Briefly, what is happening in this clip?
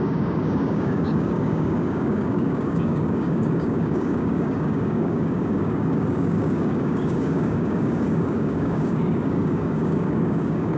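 Steady cabin noise of an Airbus A320-family jet airliner in flight: a constant low rush of jet engines and airflow heard from inside the cabin.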